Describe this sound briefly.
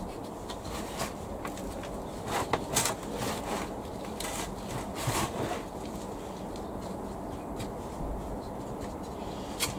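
Hands scooping peat-free compost into a plastic pot and pressing it down, with irregular rustles and scrapes of compost against plastic.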